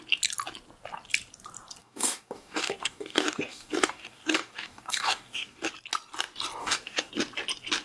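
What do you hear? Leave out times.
Close-miked eating sounds: steady chewing and crunching with many small wet clicks.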